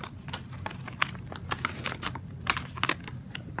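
A folded paper toy checklist being unfolded by hand: irregular crinkling and crackling of paper.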